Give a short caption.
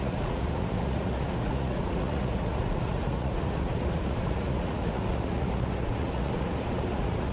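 Dettifoss, a large glacier-fed waterfall, pouring over its brink: a loud, steady rush of falling water, heaviest in the low rumble.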